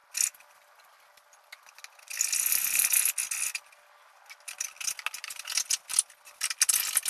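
Light handling noises on a large cardboard tube: a scraping rustle lasting about a second and a half, then a run of small irregular clicks and rattles.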